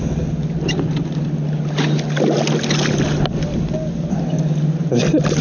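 A boat motor's steady low hum, with a few knocks and water splashes as a landing net is worked over the side of the boat.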